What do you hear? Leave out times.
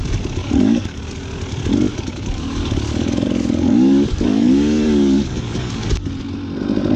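Dirt bike engine being ridden off-road, its revs rising and falling over and over as the throttle is worked.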